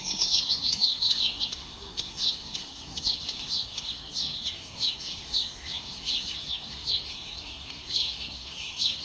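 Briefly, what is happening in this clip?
Birdsong: many quick chirps going on continuously.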